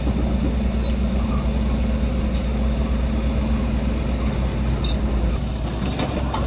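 Heavy diesel engine of a Doosan hydraulic excavator running steadily as the bucket digs soil and broken asphalt, with a few short scrapes and knocks. The low engine tone shifts slightly about five and a half seconds in.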